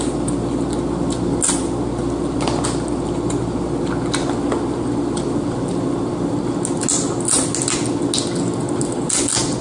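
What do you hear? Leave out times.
Eating blue crab by hand.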